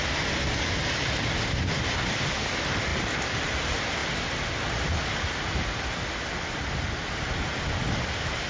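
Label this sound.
rain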